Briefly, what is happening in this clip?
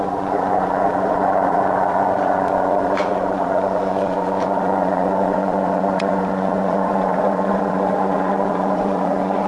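Helicopter in flight overhead.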